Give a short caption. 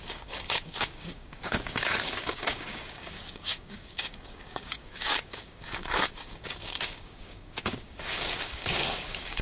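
Dry corn stalks, husks and leaves rustling, with sharp irregular snaps and cracks as ears of corn are harvested by hand.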